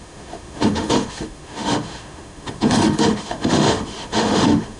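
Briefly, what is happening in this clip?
A bladed hand tool paring wood in short, irregular scraping strokes, trimming the recess for a lock's brass plate a little at a time until it sits flush.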